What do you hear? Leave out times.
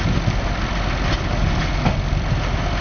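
Case IH Magnum tractor pulling a New Holland BB 980 big square baler at work: a steady, heavy mix of engine and machinery noise with many irregular knocks.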